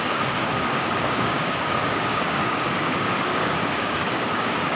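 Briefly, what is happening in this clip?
River rapids rushing steadily over rocks, a constant, even sound of fast-flowing water.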